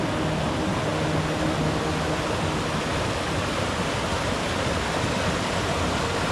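Mountain stream rushing steadily over boulders and small cascades, a loud, even rush of water.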